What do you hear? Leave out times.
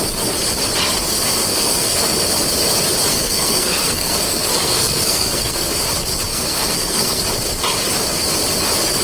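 1925 La Meuse steam locomotive running, heard from the cab: a steady hiss over the rumble of wheels on the rails, with an occasional faint click from the track.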